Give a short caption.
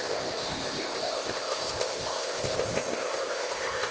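Tinplate O gauge model train running on 3-rail track: a steady rumble of the electric locomotive and its wheels on the rails.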